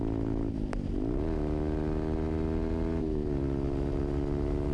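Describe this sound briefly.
Yamaha R15M's single-cylinder engine running through an SC Project aftermarket exhaust while riding.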